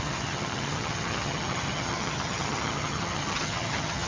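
Steady background noise of an open city square: an even hiss and rumble with no distinct events.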